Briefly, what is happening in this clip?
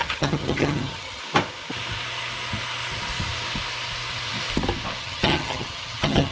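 Crab and vegetables sizzling in a stainless steel wok, stirred with a spatula that knocks and scrapes against the pan.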